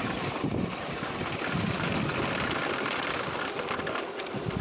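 Wind buffeting the microphone: a steady rough rush with uneven crackles.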